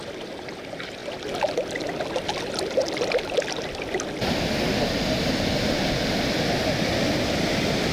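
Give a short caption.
Mountain stream running: a steady rush of water.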